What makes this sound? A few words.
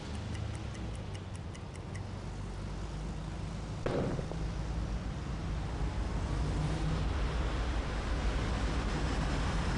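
rumble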